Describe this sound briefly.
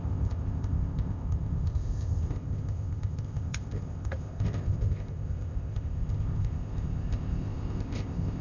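In-cab sound of a 1995 Nissan Pathfinder WD21 on the road.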